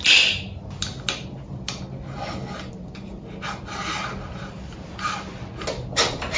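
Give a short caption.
Hand tool and bike-part handling: scattered sharp clicks and knocks from a screwdriver and the hard plastic and metal of a Shimano Ultegra Di2 shift lever being fitted to drop handlebars.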